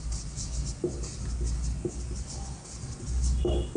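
Marker pen writing on a whiteboard, faint: light scratchy strokes with a few soft taps as the tip meets the board.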